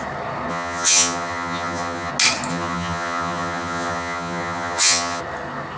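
Scissor-style pet nail clippers cutting through a puppy's claws: three sharp clicks spaced a second or more apart.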